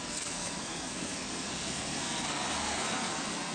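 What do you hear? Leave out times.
Steady rush of water from a weir.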